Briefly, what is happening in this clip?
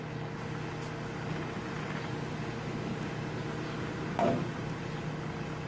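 Sharp Half-Pint microwave oven running with a steady hum while heating a cider-filled balloon.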